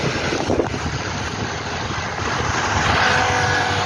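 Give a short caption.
Wind rushing over the microphone of a phone carried on a moving bicycle.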